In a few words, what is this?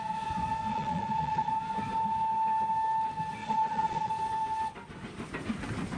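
steam train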